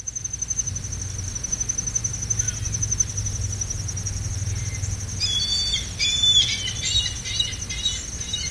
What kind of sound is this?
crickets chirping (with birds and other bugs)
This is a part two to the first version I made. This one has a lot more going on but sounds really awesome! Can't wait to see how you guys use this in your projects.
ambiance, ambience, ambient, birds, bug, bugs, chirp, chirping, cricket, crickets, evening, field-recording, forest, general-noise, insect, insects, nature, night, seagull, summer